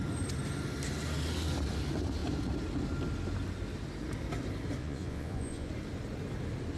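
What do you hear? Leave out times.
Strasbourg tram running.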